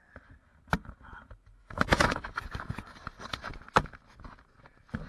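Hooked muskie thrashing and splashing at the surface beside the boat, in a burst lasting nearly two seconds, with sharp knocks about a second in and again about four seconds in.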